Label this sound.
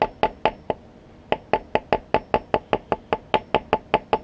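wood knocking on steel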